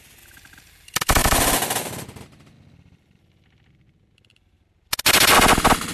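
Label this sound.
shotgun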